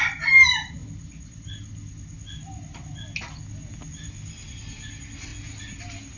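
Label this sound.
rooster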